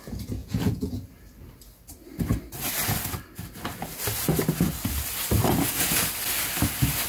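Plastic packaging crinkling and rustling as hands dig through a cardboard box of bagged supplies, with soft knocks and bumps of the contents; the crinkling gets denser from about two and a half seconds in.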